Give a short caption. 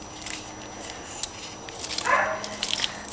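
Wiring harness and plastic connectors crackling and clicking as they are handled and moved.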